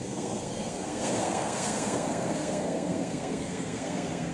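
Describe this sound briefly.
Distant roar of a USAF F-15's twin jet engines, heard as a steady rushing noise that grows gradually louder.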